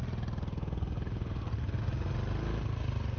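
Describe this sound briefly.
Royal Enfield Bullet 350's single-cylinder engine thumping at low revs.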